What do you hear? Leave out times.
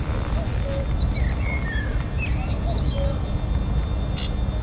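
Small birds singing in scattered short, high chirps.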